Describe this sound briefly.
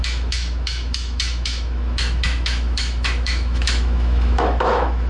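Hammer tapping on a steel chair frame.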